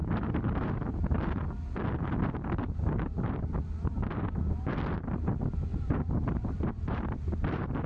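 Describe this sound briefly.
Strong wind buffeting the microphone in loud, gusty rushes, a heavy low rumble with rapid flurries of hiss.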